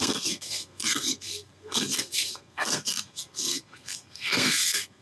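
Posca PC-1M white paint marker drawing short leaf strokes on watercolour paper: about a dozen soft, dry scratches of the fine tip, with a longer, louder rub about four and a half seconds in.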